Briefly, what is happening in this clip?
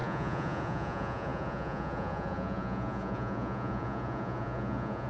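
Motorboat engine running steadily under way.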